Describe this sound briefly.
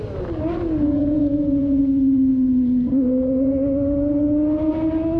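Kawasaki sport bike engine holding a steady low pitch.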